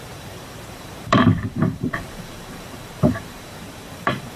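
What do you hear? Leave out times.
Several sharp knocks.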